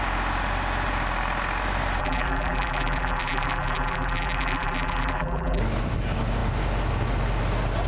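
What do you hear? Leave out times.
Diesel engine of a crawler-mounted boring rig running steadily while it drills.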